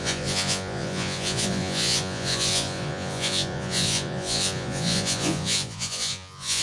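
Kitchen knife scraping the ridged skin off a bitter gourd (karela), in repeated short scraping strokes, about two or three a second.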